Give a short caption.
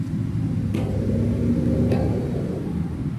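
A steady low outdoor rumble, with a few light clicks of plastic draughts pieces being set down or picked up on a vinyl board.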